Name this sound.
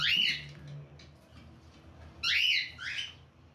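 cockatiel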